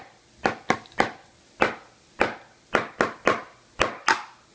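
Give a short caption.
Drumsticks striking a Remo practice pad.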